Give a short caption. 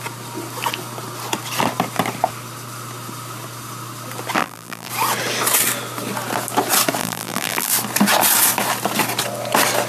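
Cardboard-backed plastic blister packs of toy figures being torn and pried open.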